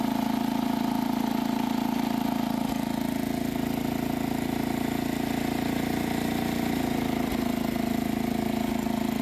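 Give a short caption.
Bolens 1050 garden tractor's 10 hp engine running steadily at an even speed.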